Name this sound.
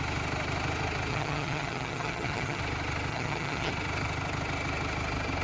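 tractor engine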